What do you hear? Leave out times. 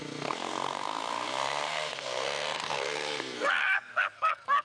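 Honda XR250 Tornado's single-cylinder four-stroke engine on a hill climb.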